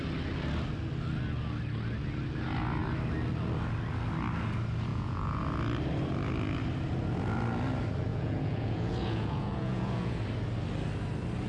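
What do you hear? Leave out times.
Sport ATV engine running hard across sand dunes, its pitch rising and falling with the throttle, with wind rushing over the microphone.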